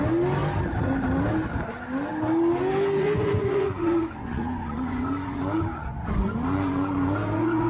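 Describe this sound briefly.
A drift car's engine revving up and down hard over and over, with the tyres squealing and skidding as it slides through the course. The sound breaks off briefly a few times.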